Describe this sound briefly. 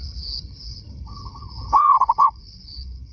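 Zebra dove (perkutut) cooing.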